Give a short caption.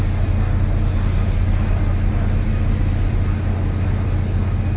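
Diesel engine of a lattice-boom crawler crane running steadily, a low drone.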